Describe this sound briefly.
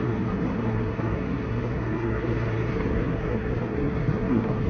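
Seoul Subway Line 6 electric train with Mitsubishi IGBT-VVVF drive running between stations, heard from inside the car: a loud, continuous rumble of wheels on track.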